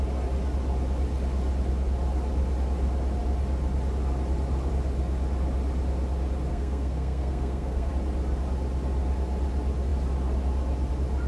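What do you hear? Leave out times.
Passenger ferry's diesel engines running steadily under way, heard on board as a deep, unbroken drone with a steady hum above it.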